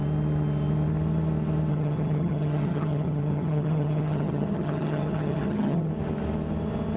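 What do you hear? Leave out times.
DJI Phantom 2 quadcopter's brushless motors and propellers whining in flight, heard up close from a camera mounted on the drone.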